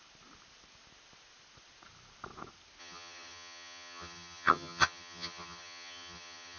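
A few knocks and sharp clicks from handling and moving about on a fibreglass boat, the loudest two coming close together about four and a half seconds in, over a quiet background. Two faint, short high beeps sound near the start and again later.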